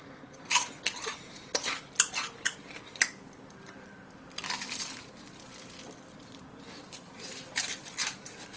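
Crispy Mom's Touch fried chicken being bitten and chewed close to the microphone, with two spells of sharp crunches.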